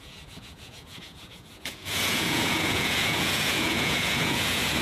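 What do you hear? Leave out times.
A stiff detailing brush scrubbing the metal exhaust tips of a Jaguar XKR-S with quick rubbing strokes.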